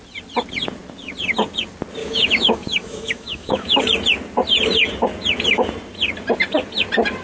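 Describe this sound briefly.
Young Aseel chickens peeping.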